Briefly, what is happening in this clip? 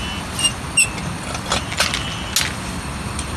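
Metal and glass parts of a Coleman lantern clinking as it is handled: its top cap, globe and hanging chain give a dozen or so sharp separate clicks and light jangles, over a steady faint hiss.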